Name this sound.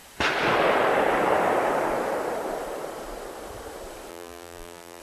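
bang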